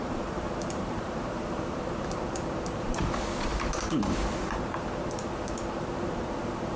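Computer keyboard keys being pressed: a few scattered clicks, then a quick run of keystrokes about halfway through, with a short low falling sound at their loudest point and a couple more clicks after. A steady low hum lies underneath.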